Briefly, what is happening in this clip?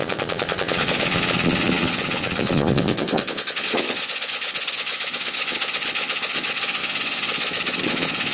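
Pneumatic-driven hydraulic boat jacks pumping under air, their air motors chattering rapidly with a loud hiss of exhausting air as the boat is raised. The sound drops out briefly a couple of times.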